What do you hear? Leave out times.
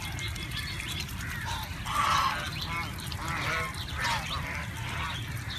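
Flock of white domestic geese honking.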